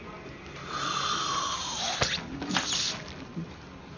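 Dental air-water syringe blowing air only, not water: one hiss of about a second with a falling tone, then a shorter, sharper hiss near the end.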